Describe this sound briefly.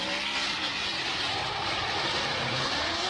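Two drift cars sliding in tandem, their engines revving up and down through the slide over a steady hiss of spinning tyres.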